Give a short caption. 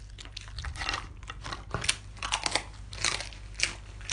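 A dog crunching and chewing pieces of scorched rice crust (nurungji): bursts of sharp, crisp crunches with quieter pauses between them.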